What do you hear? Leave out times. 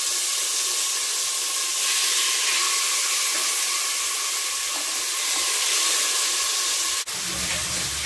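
Marinated sardines sizzling steadily in hot coconut oil in a pressure cooker as they are laid in to fry.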